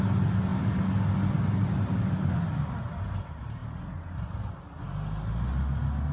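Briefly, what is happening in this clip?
John Deere 670CH motor grader's diesel engine running steadily as the machine works.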